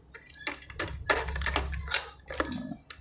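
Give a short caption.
Irregular metallic clicks and clinks of a wrench and a steel crankshaft installer tool being worked on a scooter crankcase, as its bolt is turned to pull the crankshaft in.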